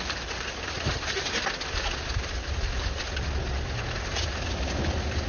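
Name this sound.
bird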